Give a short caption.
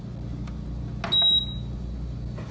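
SAKI Turkish coffee maker and its pot being handled.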